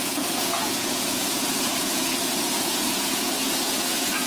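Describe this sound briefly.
Pieces of mud crab frying in hot oil in a wok: a steady, loud sizzle, with a few short clinks of a metal spatula stirring them against the wok.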